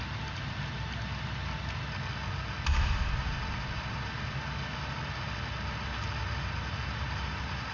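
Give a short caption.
A six-legged motion platform carrying a large cube, working under a steady low rumble.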